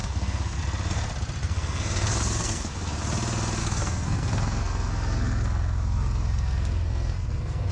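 Engine of a 1970s Amphicat 6x6 amphibious ATV running steadily under load as the machine climbs a steep dirt slope.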